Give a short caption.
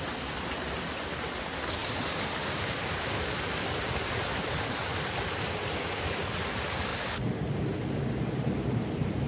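Creek water and a waterfall rushing: a steady hiss of falling and running water.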